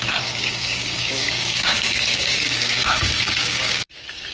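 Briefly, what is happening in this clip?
Wagyu ribeye steak searing in hot avocado oil in a skillet.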